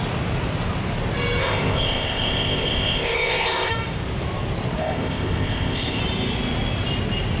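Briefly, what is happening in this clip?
Dense city traffic heard from a moving motorcycle: a steady low rumble of engines.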